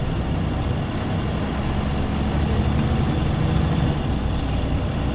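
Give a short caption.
Scania OmniLink CL94UA city bus running on the move, its engine drone steady and loud.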